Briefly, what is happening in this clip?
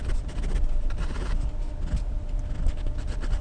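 Graphite pencil scratching on drawing paper in many short sketching strokes.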